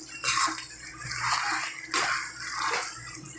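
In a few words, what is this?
spoon in pan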